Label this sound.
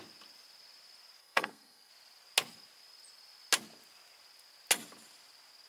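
bamboo knocking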